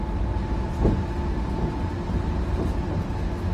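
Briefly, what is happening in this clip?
Inside a Scania K230UB single-deck bus under way: the rear-mounted nine-litre five-cylinder diesel running with a steady whine over the low road rumble, and a few knocks and rattles from the body.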